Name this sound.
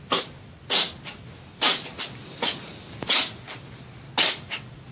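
clicks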